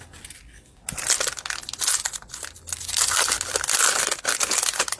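Crinkling of a plastic wrapper as a 2020 Prizm football cello pack is opened and the cards are pulled out. It starts about a second in and is busiest in the middle.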